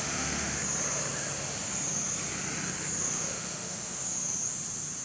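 High, droning insect chorus that swells about once a second, over a steady low hum.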